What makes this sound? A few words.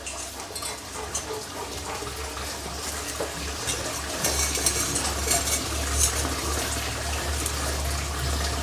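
water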